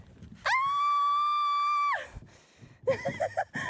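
A woman's long, high-pitched scream of excitement, held for about a second and a half and falling away at the end, followed near the end by a few short excited squeals.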